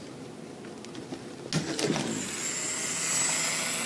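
A sharp click about two seconds in, then a small DC hobby motor starts up and runs with a steady high whine that grows louder over the next second.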